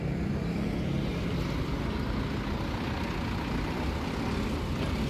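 Light truck's diesel engine running steadily as the truck drives into the yard.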